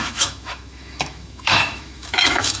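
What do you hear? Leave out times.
A few sharp clinks and knocks of kitchen utensils against a glass mixing bowl and a plastic cutting board as a flour coating for fish is mixed and the fish are cut, spaced irregularly.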